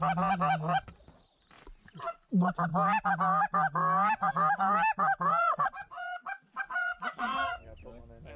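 Goose call blown hard in fast clucking runs, about eight notes a second. One run ends about a second in, a longer one follows after a short gap, and a few single honks come near the end.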